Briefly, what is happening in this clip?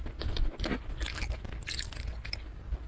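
A person chewing and crunching food close to the microphone, with many sharp, irregular wet mouth clicks and smacks.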